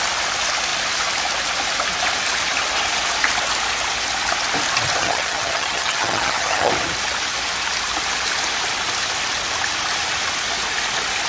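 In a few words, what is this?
whirlpool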